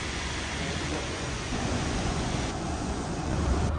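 Heavy rain falling, a steady hiss with a low rumble underneath; the hiss thins abruptly about three seconds in.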